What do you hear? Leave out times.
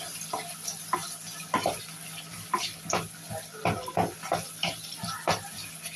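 Wooden spoon stirring onions and garlic frying in oil in a pot: irregular light knocks and scrapes of the spoon against the pot over a faint steady sizzle.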